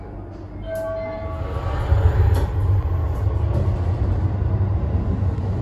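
Low, steady rumble of a subway train running at the station, swelling about two seconds in, with a short tone about a second in.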